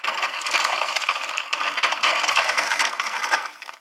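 Refrigerator door ice dispenser dropping crushed ice into a styrofoam cup: a dense, continuous clatter that starts just after the beginning and stops shortly before the end.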